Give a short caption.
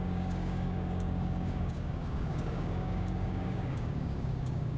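Small scooter engine running at low road speed, its pitch rising and falling a few times as the throttle is opened and eased, over a steady low rumble of wind on the microphone.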